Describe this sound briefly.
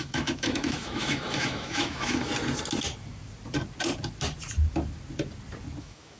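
Close clicks and scrapes of hand tools: a precision screwdriver taken from a plastic tool kit and turned in the small T8 Torx screws inside a Mac mini's base. They come in two stretches with silent gaps between.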